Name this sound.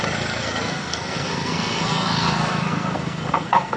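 motorcycle engine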